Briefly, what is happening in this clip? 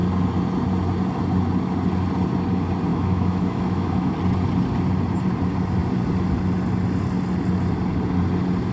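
Kubota crawler combine harvester's diesel engine running steadily under load while it cuts and threshes rice, with a pulsing low throb.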